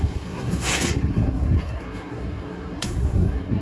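Low rumble of wind and handling on a phone microphone, with a short hiss about a second in and a single sharp click about three seconds in.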